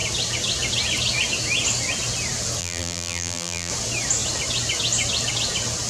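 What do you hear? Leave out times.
Northern parula singing.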